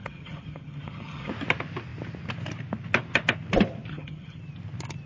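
A boat engine running steadily with a low hum, and a cluster of sharp clicks and knocks in the middle of it.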